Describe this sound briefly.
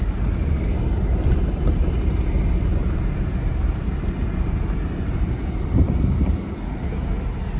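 Jeep Wrangler JL driving along a gravel road, heard from inside the cab: a steady low rumble of tyres on gravel and the running engine.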